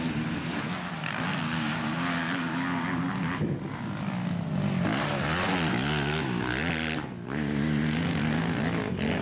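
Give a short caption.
Racing quad (ATV) engines revving hard on a dirt motocross track. The pitch keeps climbing and dropping as the riders accelerate, shift and back off over the jumps.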